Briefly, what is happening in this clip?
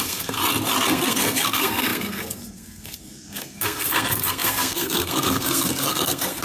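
Hard crust of dried earth and rust being scraped and chipped off an antique tanto blade with a metal tool and scrubbed with a wire brush: rasping scraping strokes in several stretches, broken by short pauses.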